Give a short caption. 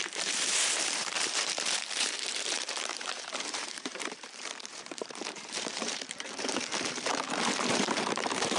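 Irregular crinkling and rustling with many small crackles: a yellow covering is rubbing against the camera and its microphone as the camera is handled.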